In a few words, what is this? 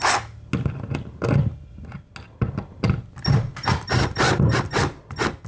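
impact driver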